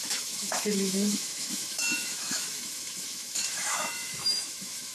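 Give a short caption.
Sliced onions sizzling as they fry on high flame in a pot, with a spatula clicking and scraping against the pot a few times as they are stirred. A short low hum.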